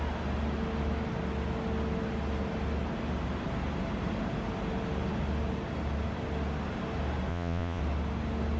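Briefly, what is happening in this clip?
Steady low drone of an idling train, a diesel engine or generator running without change, with a constant low hum and its overtones over a broad rumble.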